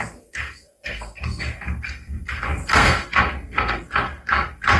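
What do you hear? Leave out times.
A Ragdoll cat pawing over and over at a handleless kitchen cabinet door.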